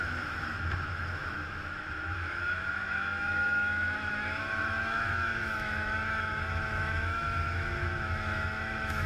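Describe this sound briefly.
Ski-Doo snowmobile engine running hard at speed over snow, with a steady high whine.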